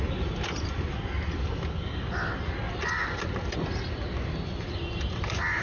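Crows cawing a few times in short single calls, with a few sharp clicks from the car's ignition key being turned, over a low steady hum.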